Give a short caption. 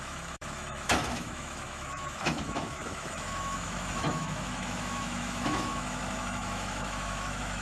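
Case 580SM backhoe's 95 hp Cummins diesel engine running steadily as the machine drives and works its front loader bucket, with a few sharp knocks along the way.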